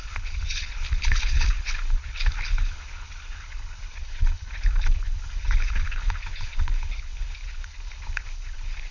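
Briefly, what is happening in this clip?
Wind buffeting the microphone over the clatter and rattle of a mountain bike rolling down a rough trail.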